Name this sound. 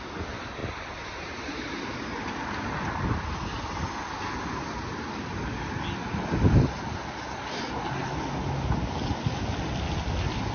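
wind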